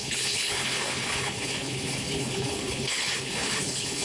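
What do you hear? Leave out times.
Bodor P6 12 kW fiber laser cutter cutting 30 mm metal plate: a steady loud hiss from the cutting jet and the shower of sparks, over a low machine hum.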